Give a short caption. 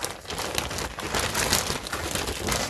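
Rustling and crinkling with scattered light knocks: handling noise from an old book being moved and put away close to the microphone.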